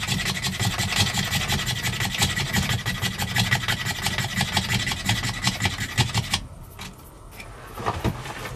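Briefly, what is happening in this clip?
A few knocks of wood being handled.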